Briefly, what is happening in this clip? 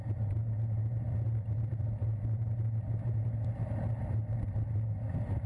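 Steady low rumble of road and engine noise from heavy city traffic, picked up by a GoPro Hero 2 on a bicycle's handlebars while riding among cars and buses on wet streets. It is loud and muffled, with little treble and no single event standing out.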